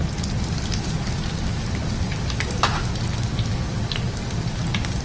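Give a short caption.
Breaded croquettes deep-frying in hot oil in a cast-iron pan: a steady sizzle with scattered crackling pops.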